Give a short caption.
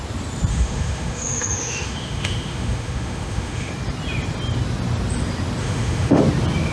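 Birds singing in riverside woods.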